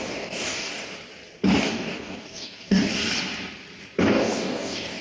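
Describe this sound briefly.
Two ibex clashing horns as they butt heads.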